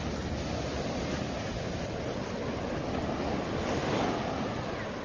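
Ocean surf washing onto the beach, a wave swelling in about three and a half seconds in and then easing off.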